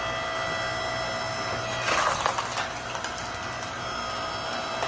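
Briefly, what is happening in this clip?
Electric 6.5-ton log splitter running, its motor and hydraulic pump giving a steady hum and whine as the ram drives a hardwood log into the wedge.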